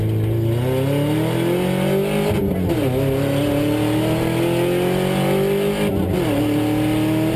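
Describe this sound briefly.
Subaru rally car's flat-four engine heard from inside the cabin at full attack on a gravel stage. It revs up through the gears, its pitch climbing steadily and dropping sharply at each shift.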